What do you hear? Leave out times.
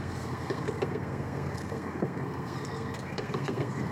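A boat's engine running steadily at idle, with scattered sharp clicks and knocks over it.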